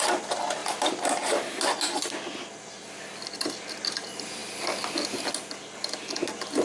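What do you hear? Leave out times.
Thin mechanics wire being pushed and twisted into the clogged water tube of a drip coffee maker, scraping and clicking rapidly against the tube and the plastic housing.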